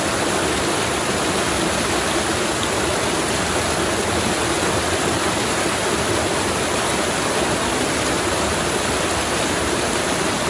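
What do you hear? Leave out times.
Mountain river flowing: a steady, unbroken rush of water.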